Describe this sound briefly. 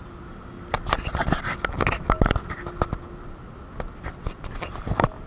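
Irregular sharp clicks and knocks in two clusters.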